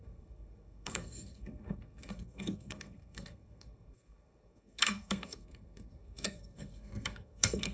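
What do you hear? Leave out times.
Large plastic building blocks and marble-run track pieces clicking and clattering as they are handled and pressed into place, in scattered bursts of sharp clicks with quiet gaps between.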